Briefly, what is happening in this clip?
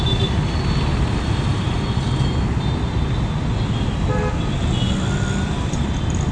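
Road traffic: a steady rumble of passing cars, motorbikes and auto-rickshaws, with short horn toots.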